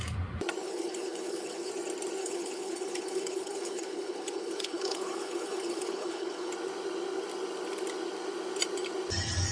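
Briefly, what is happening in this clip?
Steady low mechanical hum with a few light clicks of handling.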